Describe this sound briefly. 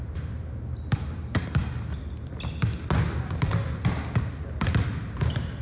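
Volleyballs being spiked and bouncing on a hardwood gym floor: a string of sharp smacks and thuds, echoing in the large hall.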